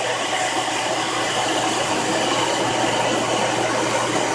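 Steady, even background hiss with a faint low hum underneath, like an appliance fan running; nothing starts or stops.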